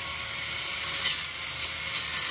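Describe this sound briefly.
Electric angle grinder grinding the steel teeth of a gear clamped in a vise, in repeated passes. The motor whine dips in pitch each time the disc bites and recovers between passes, under a harsh grinding hiss.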